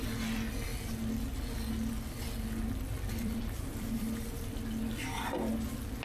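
Tomato and vegetable stew simmering in a pan, giving a steady hiss, with a low hum that pulses under it. Two short scraping sounds near the end.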